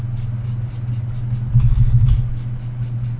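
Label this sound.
computer mouse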